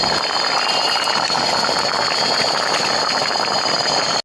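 Fish curry in coconut milk bubbling at a full boil in a wok over a wood fire, with a steady popping crackle of bursting bubbles. It breaks off for a moment near the end.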